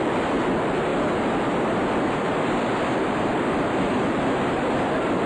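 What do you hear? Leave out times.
Turbulent white water from a large pump's discharge churning in a concrete basin, a steady, loud rushing noise.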